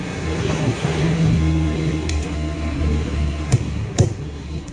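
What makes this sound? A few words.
cleaver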